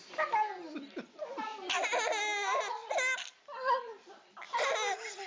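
Baby squealing and giggling: a run of high-pitched cries that mostly fall in pitch, with a long warbling squeal about two seconds in.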